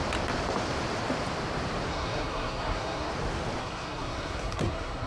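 Steady surf and wind off the sea. A few small clicks come early, and about four and a half seconds in there is a single sharp knock, most likely the scooter's seat being shut.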